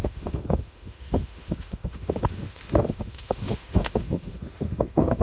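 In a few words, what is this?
ice fishing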